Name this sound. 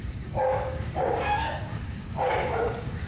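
dog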